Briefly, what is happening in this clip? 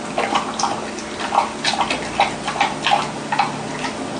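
A large dog eating soft homemade food from a stainless steel bowl.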